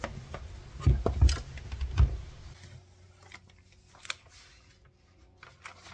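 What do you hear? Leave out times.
Desk handling sounds.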